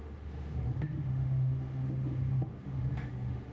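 Dish-rack frame rods being handled and fitted together, giving a few sharp clicks and knocks, over a steady low hum.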